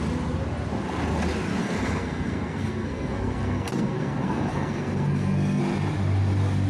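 Steady motor-like running noise with one sharp knock about three and a half seconds in; a low hum grows stronger near the end.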